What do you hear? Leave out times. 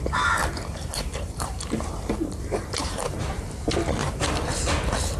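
Close-up eating sounds: wet chewing and lip smacks, with scattered sharp clicks. A bare hand squishes and mixes soft maize dhido and chicken curry against a steel plate.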